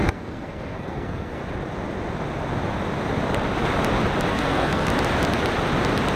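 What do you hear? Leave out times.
Airflow rushing over the microphone of a camera mounted on an RC glider in flight, a steady wind roar that swells and eases with airspeed.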